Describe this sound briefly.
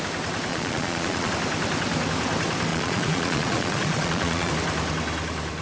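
Single-cylinder diesel engine of a walk-behind paddy tractor running with a rapid, even chug.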